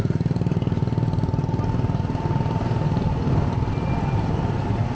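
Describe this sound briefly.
Street traffic at close range: engines of cars, minibuses and motorcycles running as they pass. The rumble is steady, with a wavering engine whine through it.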